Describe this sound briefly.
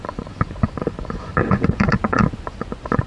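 Handling noise from a handheld camera moved around inside a car cabin.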